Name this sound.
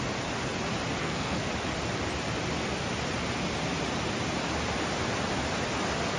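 waterfall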